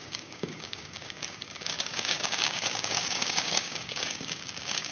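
Plastic instant-noodle seasoning sachets being torn open and squeezed out over the noodles: a crinkling rustle full of small crackles, busier and louder from about two seconds in.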